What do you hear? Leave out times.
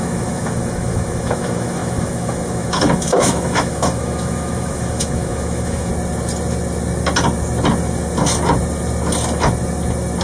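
Scattered clicks and knocks of hands handling a wiring harness and fittings inside a boat's engine compartment, over a steady low hum.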